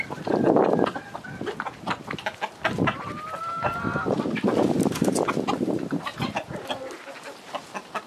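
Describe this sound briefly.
Domestic chickens clucking, with many sharp clicks scattered throughout.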